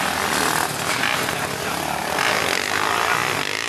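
Racing quad (ATV) engines running on a dirt motocross track, their pitch rising and falling as the riders work the throttle.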